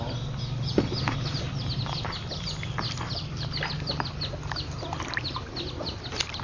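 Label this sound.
bird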